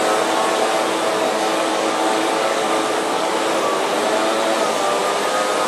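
Steady mechanical drone over a haze of distant city noise, made up of several held tones that drift slightly in pitch, typical of distant traffic and machinery.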